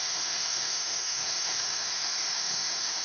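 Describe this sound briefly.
Electric welding arc hissing steadily and without a break.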